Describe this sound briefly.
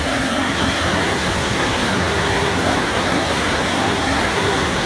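Water rushing steadily over a river weir.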